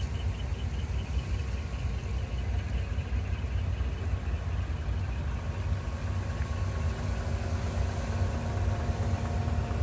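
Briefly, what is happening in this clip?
Large truck engine idling with a steady low rumble.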